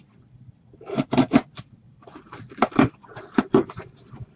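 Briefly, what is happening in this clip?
A cardboard mailing box being opened by hand, with tape and cardboard scraping and rustling. Several short sharp scrapes and knocks follow.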